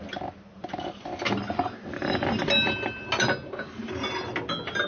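China teacups and saucers clinking against each other and the glass shelves of a china cabinet: a few sharp clinks that ring briefly, the loudest a little past the middle and again near the end.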